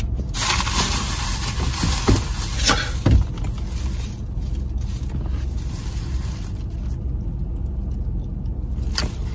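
Small clicks and scrapes of a plastic lip balm tube being handled and uncapped, the loudest click near the end, over a steady low hum and a hiss lasting several seconds inside a car cabin.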